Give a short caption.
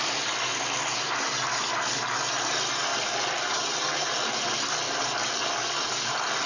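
Commercial toilet flushing through its exposed chrome flushometer valve.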